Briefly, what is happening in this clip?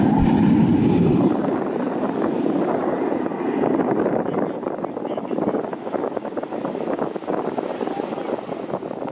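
Jet engine noise from F/A-18 Hornets flying past.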